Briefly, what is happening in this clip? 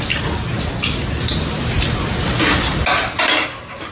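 Metal chopsticks clicking and scraping against a stainless steel plate, several sharp clinks.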